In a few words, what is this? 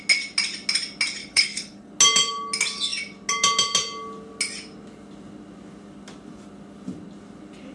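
spoon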